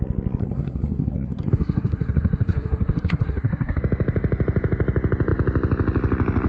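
Huey-type military helicopter flying low overhead, its two-bladed main rotor beating loudly and steadily at about ten beats a second. The beat grows fuller about one and a half seconds in as it comes closer.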